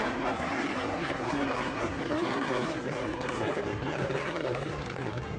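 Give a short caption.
Jet noise from a B-1B Lancer's four General Electric F101-GE-102 turbofans as the bomber flies past and away: a loud, steady rumble and rush.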